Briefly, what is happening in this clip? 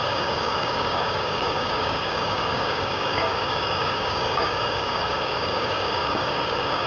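Meat sizzling in a hot pan: a steady frying hiss with a few light clicks as tongs turn the pieces.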